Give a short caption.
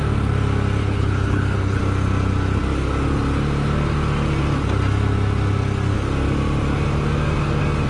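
CFMoto 450L ATV engine running under way, its low drone shifting in pitch a few times as the throttle changes.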